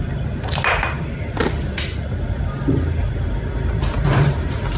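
A pot of soup at a rolling boil, giving a steady low bubbling hum. A few sharp knocks sound over it, the loudest about a second in.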